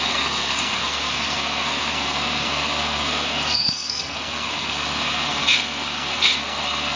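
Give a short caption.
Heavy crane tow truck's engine running steadily.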